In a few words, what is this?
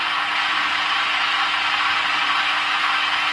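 model locomotive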